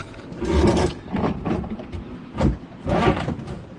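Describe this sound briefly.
Irregular knocks, scrapes and rustles of hands handling a dishwasher's hoses as they are pulled through the cabinet opening.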